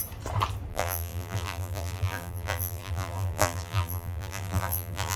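A potato masher pressing and knocking against an aluminium pan, mashing soft cooked vegetables for pav bhaji: repeated short knocks, roughly three a second, with a soft squelch of the mash, over a low steady hum.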